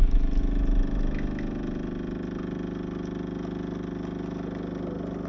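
Breville Barista Express espresso machine's vibratory pump humming steadily while it pushes water through the coffee puck during an espresso extraction.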